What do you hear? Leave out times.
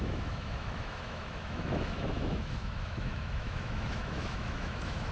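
Wind rumbling and buffeting on the microphone over the steady low running of a tractor engine.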